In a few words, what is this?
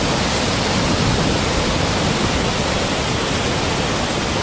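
waterfall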